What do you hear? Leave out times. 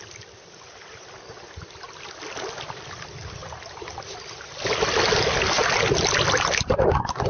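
Shallow seawater sloshing and gurgling around a camera dipped in and out of the surface, muffled while it is under.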